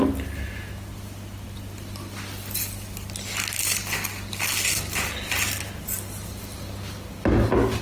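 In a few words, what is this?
salt grinder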